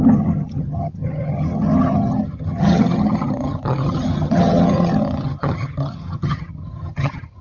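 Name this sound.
lion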